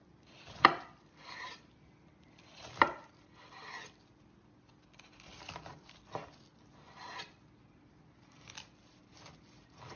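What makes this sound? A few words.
knife cutting meat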